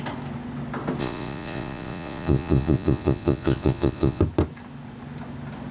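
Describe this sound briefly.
Fingers knocking rapidly on a cardboard box.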